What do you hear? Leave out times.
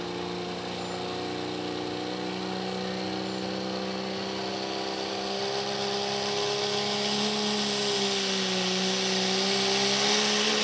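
Dodge Ram Pro Stock pulling truck's diesel engine running flat out under load, its pitch creeping slowly upward.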